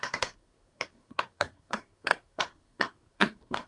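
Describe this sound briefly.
Large silicone pop-it fidget toy being handled.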